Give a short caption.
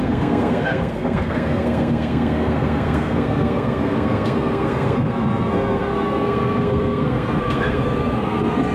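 JR East E501 series electric train running, heard from inside the car.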